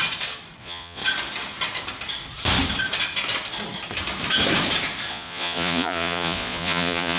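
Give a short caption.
Boxing gloves landing on a water-filled teardrop heavy bag in irregular runs of punches, each hit a sharp slap.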